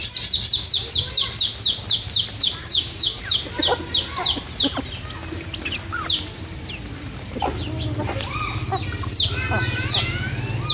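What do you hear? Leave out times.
Domestic chickens clucking softly while feeding, with scattered sharp taps.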